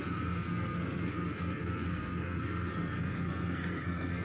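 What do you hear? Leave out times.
An engine running steadily at a constant pitch, an even low hum that does not change.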